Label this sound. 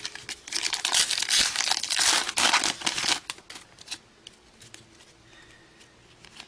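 card pack wrapper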